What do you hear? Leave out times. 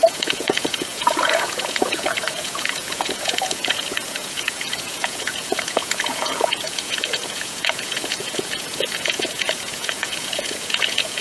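Underwater sound picked up through an action camera's waterproof housing: muffled water gurgling and sloshing, stronger in a few spells, with many scattered sharp clicks.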